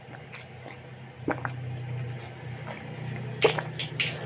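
A few light knocks and clicks of kitchen things being handled, over a low steady hum.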